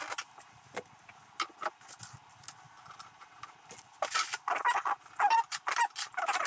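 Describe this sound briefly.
Metal screws and a metal monitor stand being handled and fitted onto the plastic back of a monitor.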